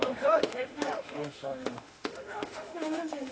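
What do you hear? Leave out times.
Onlooking crowd of young people talking and calling out over one another, with words too indistinct to make out, and a scatter of sharp clicks and knocks at irregular intervals.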